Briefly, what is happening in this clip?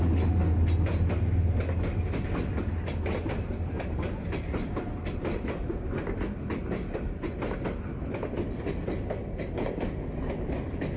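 Passenger train passing close by.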